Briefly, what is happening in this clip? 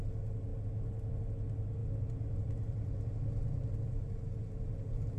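Low, steady rumble of a moving train heard from inside the carriage.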